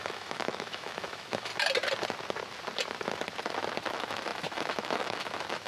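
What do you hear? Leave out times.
Heavy rain falling on a tarp and the forest floor, a steady hiss full of sharp individual drop hits.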